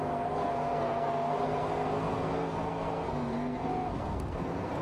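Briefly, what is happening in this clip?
Dirt-track race car engine heard from inside the cockpit under racing throttle.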